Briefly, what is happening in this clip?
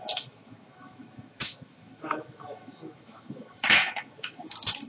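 Poker chips clacking together as they are stacked and dropped into a plastic chip rack.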